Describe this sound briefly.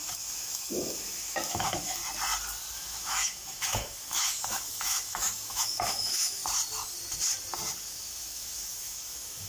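Wooden spatula scraping and knocking against a nonstick frying pan as gözleme are turned and pressed while frying.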